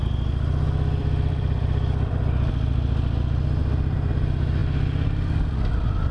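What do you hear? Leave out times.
2009 Harley-Davidson Sportster XL883C's air-cooled 883 cc V-twin on its stock exhaust, running as the bike pulls away at low speed.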